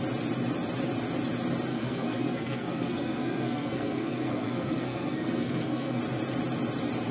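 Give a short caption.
Battered chicken pieces sizzling and bubbling steadily as they deep-fry in hot oil, over a steady low hum.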